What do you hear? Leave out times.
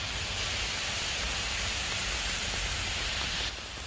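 Steady heavy rain falling on trees and a wet paved path.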